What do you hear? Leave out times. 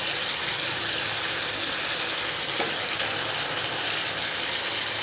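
Squid masala with freshly added chopped onions sizzling steadily in a frying pan.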